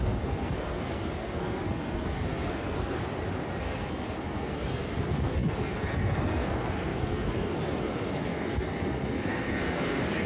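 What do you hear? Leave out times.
Business jet touching down, its engines whining with several steady tones.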